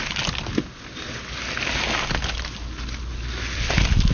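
Stones and rubble scraping and clattering as they are pulled out by hand from under the sill of a log house, over a low rumble that grows louder near the end.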